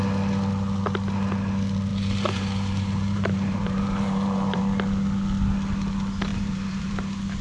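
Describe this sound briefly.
Steady low engine hum, with a few light clicks of a fork and skewer against a plate as grilled meat is pushed off the skewers.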